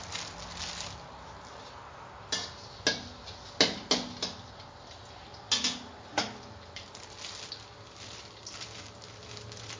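Chopped garlic sizzling in hot oil in a steel wok. A metal spatula knocks and scrapes against the wok as it stirs, about six sharp knocks in the middle of the stretch, then lighter scraping.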